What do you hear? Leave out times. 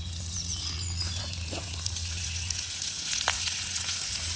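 Cast iron skillet of red beans, sausage, onions and garlic sizzling hard over a campfire.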